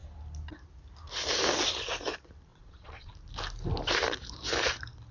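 Close-miked eating of noodles in spicy meatball soup: one long loud slurp about a second in, then shorter slurps and chewing.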